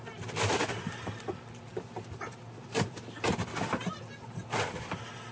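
Large cardboard box being opened and handled: the flaps rustle and scrape, with several sharp knocks and scuffs of cardboard.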